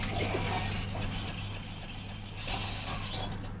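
Servo motors of an app-controlled Optimus Prime robot toy whirring and clicking as it moves its arms, with a run of quick repeated chirps, about five a second, in the middle.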